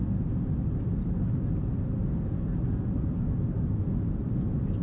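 Steady low drone of an Airbus A380's engines and cabin, unchanging, with a faint steady hum and a few light ticks.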